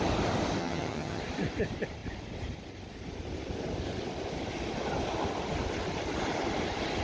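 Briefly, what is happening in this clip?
Ocean surf breaking on a beach.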